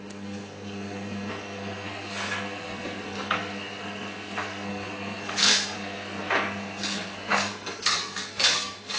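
A dog pulling laundry out of a tumble dryer: a run of short scrapes and rustles, a couple early on and then several in quick succession over the last four seconds, over a steady low hum.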